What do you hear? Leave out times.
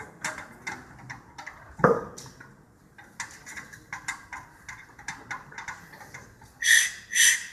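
Loaded barbell being walked out of a squat rack in a quiet hall: scattered light clicks and knocks.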